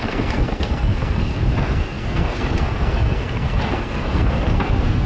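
Wind buffeting the camera microphone during a mountain-bike descent, a steady low rumble with scattered clicks and knocks from the bike over the trail.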